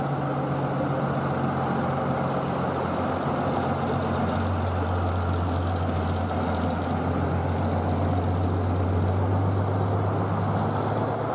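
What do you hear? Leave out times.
Street traffic of heritage buses.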